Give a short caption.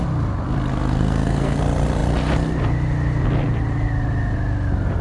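Yamaha Drag Star 650's air-cooled V-twin engine pulling away and accelerating on the road, heard from the rider's position.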